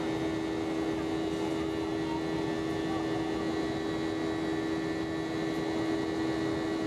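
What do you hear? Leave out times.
Airbus A319 cabin noise beside the wing during the climb after takeoff: the jet engines' steady drone, with a strong low hum and several fainter steady higher tones over a rush of air.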